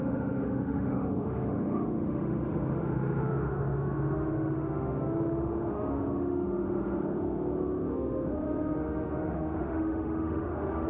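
Piston-engined propeller aircraft flying aerobatics overhead: a steady engine-and-propeller drone whose pitch slowly rises and falls as the plane manoeuvres.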